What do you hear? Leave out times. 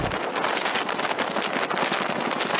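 Heavy-lift helicopter hovering overhead, its rotors beating in a steady rapid pulse.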